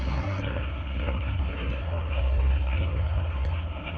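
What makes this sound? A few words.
rumble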